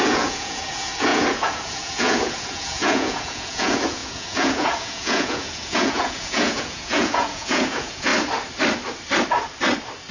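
Steam locomotive exhaust chuffing as it gets a train under way. The beats come about one a second at first and quicken steadily to nearly three a second, over a hiss of steam.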